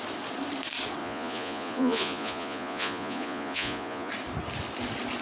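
Plastic bubble-wrap packaging crinkling as it is pulled open by hand, with a few sharp crackles about a second apart.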